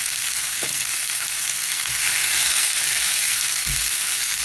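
Sprouted mung beans sizzling in hot oil in a non-stick frying pan: a steady frying hiss. A wooden spatula stirs them, with a few soft knocks near the end.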